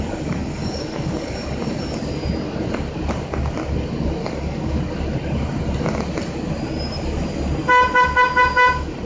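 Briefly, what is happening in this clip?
Inside a moving city transit bus: the diesel engine and road noise run steadily with an even low pulse.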